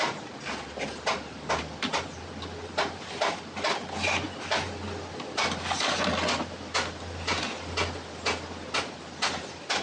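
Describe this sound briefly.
Pencil tracing the outline of a template onto a white sheet.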